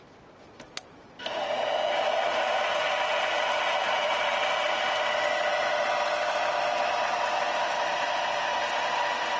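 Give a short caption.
A few faint clicks.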